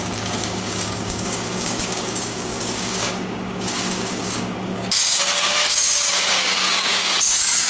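Welding arc crackling steadily on steel conduit tubing, over a low electrical hum, for about five seconds. Then an angle grinder starts up and runs against the frame, louder and brighter, its motor note rising and then sagging.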